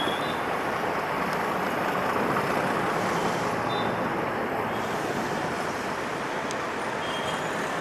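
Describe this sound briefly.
Steady rumble of road traffic and an approaching diesel train, with a few short high toots scattered through.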